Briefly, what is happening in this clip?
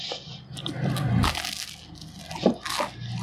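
Close-up biting and chewing of toasted brown bread.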